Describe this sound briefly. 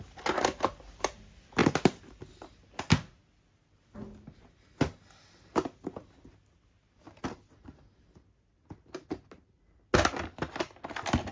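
Clear plastic VHS clamshell cases and cassettes being handled: irregular clicks, snaps and plastic clatter as a case is opened and a VHS cassette is lifted out, in several busy bursts with quieter gaps between.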